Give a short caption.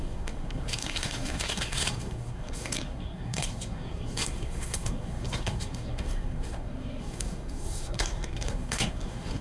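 Glossy baseball trading cards being handled: soft sliding rustles and small scattered clicks as cards are flipped off a stack and set down on piles.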